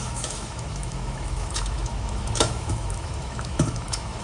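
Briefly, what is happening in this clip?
Chunks of raw meat dropped by hand into a saucepan of hot, wet spiced onion masala: soft wet plops and squishes with a few scattered light clicks.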